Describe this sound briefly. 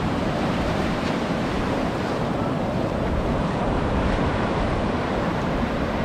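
Ocean surf breaking and washing up a beach.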